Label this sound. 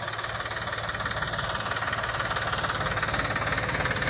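tractor engine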